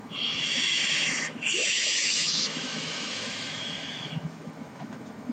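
Airy hiss of a long drag pulled through a dripping atomizer's airflow as its dual-coil build, reading 0.14 ohms, fires on a cloned Avid Lyfe Able mod. A short pull comes first, then a brief break, then a longer, louder drag that fades out about four seconds in.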